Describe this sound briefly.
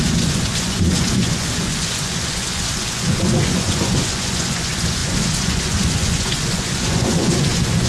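Heavy rain pouring steadily in a thunderstorm, a dense even hiss, with deeper low rumbles swelling up a few times.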